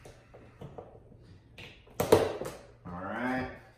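Small clicks of hand pliers or cutters working at the cable of a Ridgid FlexShaft drain cleaner, then one sharp snap a little after two seconds in as a piece is cut off. A few lighter clicks follow, then a short wordless sound from a man's voice.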